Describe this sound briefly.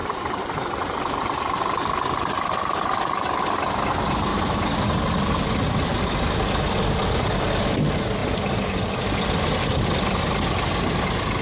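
Scania R450's 13-litre straight-six diesel idling steadily.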